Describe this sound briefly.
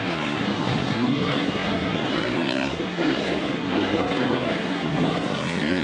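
Several motocross bikes' engines revving hard and overlapping, pitch rising and falling as the riders work the throttle through the supercross track's jumps and turns.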